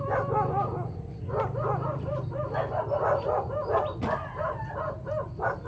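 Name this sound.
dog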